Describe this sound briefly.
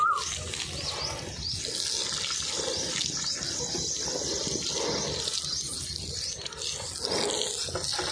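Stream of water splashing and spattering onto a water buffalo's hide and into the metal bucket it is drinking from.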